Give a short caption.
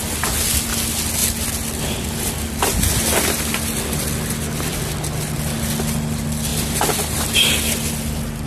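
Footsteps and shoe scuffs on rocks, with a few sharper knocks, over a steady low hum.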